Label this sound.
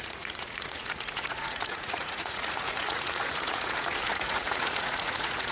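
applause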